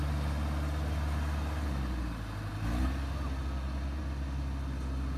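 Engine of a tracked rice-harvesting machine running steadily while it is pushed out of deep mud; its low note changes about one and a half seconds in.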